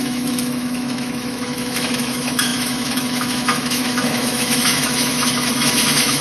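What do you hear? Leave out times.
Belt-driven poultry and cattle feed grinder, powered by an electric motor, running steadily with a constant hum and a busy crackle of material being ground.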